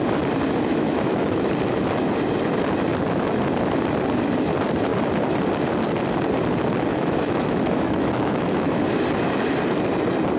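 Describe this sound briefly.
Train running steadily at speed, heard from an open window: an even rush of wind and rolling running noise, with wind buffeting the microphone.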